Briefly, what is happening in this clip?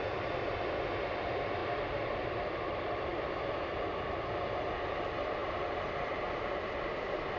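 Airbus A380's four jet engines (Engine Alliance GP7200s) at take-off power as the aircraft passes, lifts off and climbs away.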